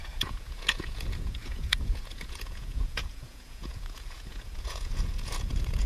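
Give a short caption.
Wind rumbling on the microphone.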